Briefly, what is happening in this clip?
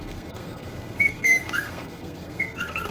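Small white puppy whining and yipping: short high whines that fall in pitch.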